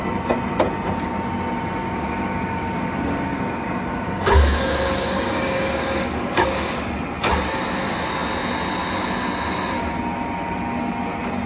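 TOS SU100 engine lathe running with a steady gear hum, and a few lever clicks near the start. About four and a half seconds in, the power compound's feed motor starts with a heavier hum. It cuts out with a clunk some three seconds later, and a higher whine carries on for about two seconds more.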